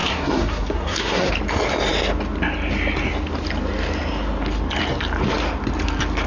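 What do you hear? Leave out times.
Eating sounds of two people eating with their hands: chewing and mouth noises at irregular moments, with fingers scraping food across steel plates, over a steady low hum.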